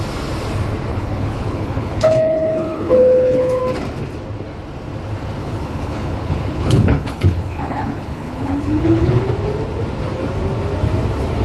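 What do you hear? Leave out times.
Inside an R62 subway car, a two-tone falling door chime sounds.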